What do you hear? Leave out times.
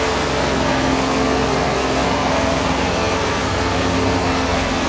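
Electric fan running steadily: a motor hum with a few steady tones under a rushing-air hiss.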